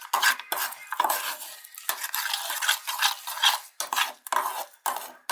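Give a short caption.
Metal spoon scraping and clinking against a bowl in quick repeated strokes as oat flakes and seeds are stirred together with egg white.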